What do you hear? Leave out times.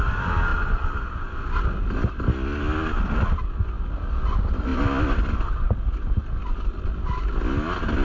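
Yamaha two-stroke dirt bike engine being ridden hard, its pitch rising and falling again and again as the throttle is opened and closed. Frequent knocks and clatter come from the bike over rough trail.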